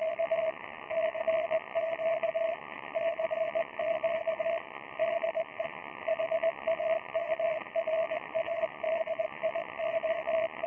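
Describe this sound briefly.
Morse code (CW) sent as a single steady tone, keyed in short and long elements throughout, over a steady bed of radio receiver hiss.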